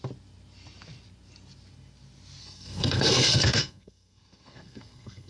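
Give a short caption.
An 18650 lithium-ion cell pushed into a spring-loaded bay of a plastic four-bay battery charger.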